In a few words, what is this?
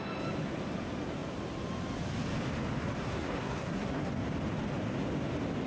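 sea waves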